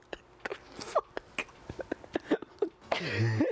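A young man laughing hard into his hand in short, breathy bursts, with one louder, longer burst of laughter about three seconds in.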